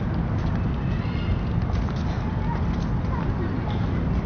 大安森林公園, 大安區 Taipei City - Night in the park
in the Park, Traffic noise
Zoom H2n MS+XY